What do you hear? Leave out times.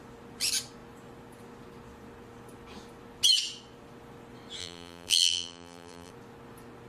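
Green-cheeked conures calling.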